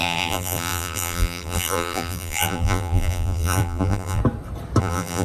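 Light knocks and clinks from a ladder as a person climbs its rungs. The loudest is a sharp metallic clink about two and a half seconds in, followed by a faint ringing tone.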